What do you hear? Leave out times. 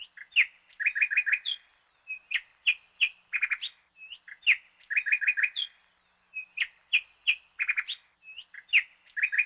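Bird-like chirping.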